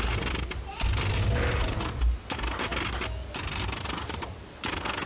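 Autofocus noise from a Canon lens's DC focusing motor: irregular clunking and clicking with short whirring bursts as the motor drives the lens back and forth.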